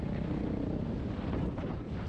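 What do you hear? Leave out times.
KTM 500 EXC dirt bike's single-cylinder four-stroke engine running under load on rough trail, with scattered knocks and wind buffeting the microphone.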